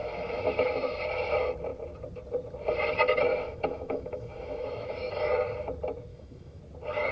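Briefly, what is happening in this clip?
Zebra dove (perkutut) cooing.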